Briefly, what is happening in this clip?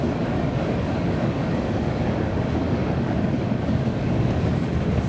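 Freight train cars rolling past at steady speed: a continuous rumble with wheels clicking over the rail joints.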